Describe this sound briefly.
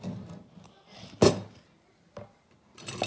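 Small metal toy cars clinking and rattling against a glass jar as they are handled.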